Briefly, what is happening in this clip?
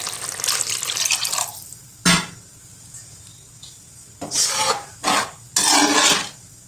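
Water being poured into a pan of masala gravy.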